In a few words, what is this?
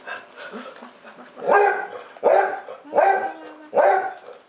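dog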